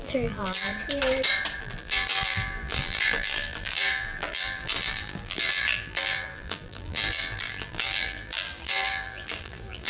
Currumbin Waters, QLD, Australia - Dropping stones into a drain
Children recording themselves dropping & cracking small stones into a drain on a woodland path at school.
Part of an Easter holiday sound workshop run by Gabrielle Fry, teaching children how to use equipment to appreciate and record sounds in familiar surroundings. Recorded using a Rode NTG-2 and Zoom H4N.
This workshop was inspired by the seasonal sound walks project, run by DIVAcontemporary in Dorset, UK.